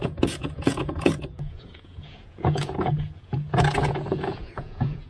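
Half-inch drive hand ratchet clicking as a bolt is turned out, a quick run of about five clicks a second, then a pause and more uneven clicks and metal scraping.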